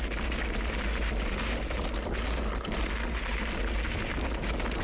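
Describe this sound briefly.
Wind buffeting an action camera's microphone as a bike rides a rocky desert trail, a loud, steady, deep rushing roar, with small rattles and clicks from the tyres and bike on loose gravel.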